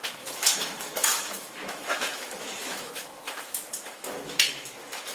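Scattered small-arms gunfire: irregular sharp cracks and bangs, several in quick succession, with the loudest about a second in and again just before the five-second mark.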